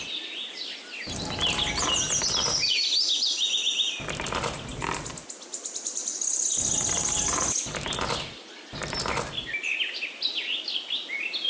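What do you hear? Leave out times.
Small birds chirping and twittering on and off throughout. Short bursts of clatter come as small pebbles are dropped and set down.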